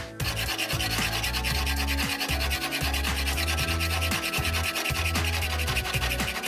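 A flat hand file rasps steadily over a steel hatchet head clamped in a vise, starting about half a second in.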